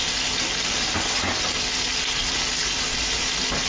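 Duck frying in hot oil in a frying pan, a steady sizzle, with a few sharp knocks about a second apart.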